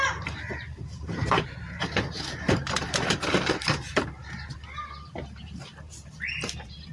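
A rooster's crow trails off with a falling pitch right at the start. Then come scattered sharp clicks and light rustling, with a brief high chirp about two-thirds of the way through.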